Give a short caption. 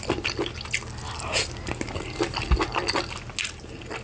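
Close-miked wet eating sounds: chewing and mouth smacking on garri fufu and vegetable soup, mixed with squelching as a bare hand picks through the oily soup and meat in a glass bowl. Irregular crackly clicks run throughout.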